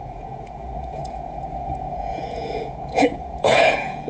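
A person sneezing: a short catch of breath about three seconds in, then one loud, sharp sneeze near the end.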